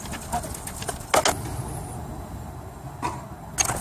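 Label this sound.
ratchet wrench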